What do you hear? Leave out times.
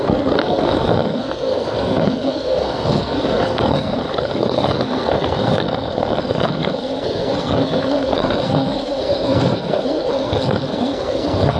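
Plarail toy train's battery motor and gearbox running with a steady whine, its wheels clicking and rattling continually over the plastic track.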